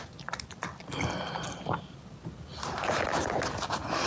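A cat eating from a metal bowl, chewing and crunching its food in a run of small crisp clicks over the first two seconds. A louder rustle follows near the end.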